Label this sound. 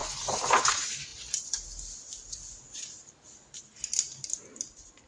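paper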